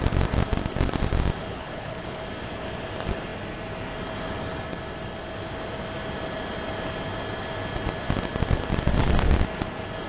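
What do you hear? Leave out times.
Helicopter cabin noise in flight.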